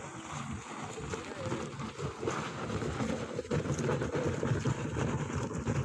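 Large tractor tyre dragged on a rope across dry, stony dirt, a continuous rough scraping, louder around four seconds in.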